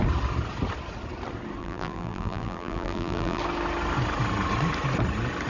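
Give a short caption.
A Hyundai Porter small truck's engine idling steadily close by.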